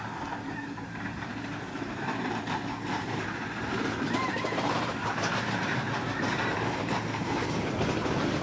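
Fixed-grip single chairlift running, its haul rope and chair rattling and clattering along the line over a steady low hum. The clatter grows louder from about three and a half seconds in.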